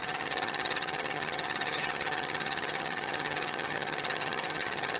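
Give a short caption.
Super 8 film projector running steadily: an even mechanical whir with a constant tone and hiss over the silent footage.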